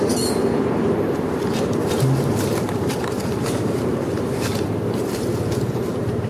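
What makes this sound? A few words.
dry leaves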